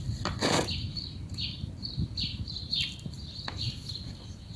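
Dog eating cake from a plastic bowl: low, soft licking and chewing sounds, with one short loud noisy burst about half a second in. Small birds chirp repeatedly in the background.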